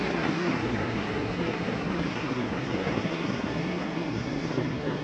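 Steady wash of Pacific surf breaking on the rocky shore, mixed with wind.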